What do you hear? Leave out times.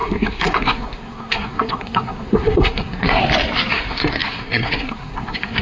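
Small screwdriver clicking and scraping on the screw heads as the fuel pump cover screws of a Tillotson HR76A carburetor are tightened in a crisscross order. Irregular light clicks.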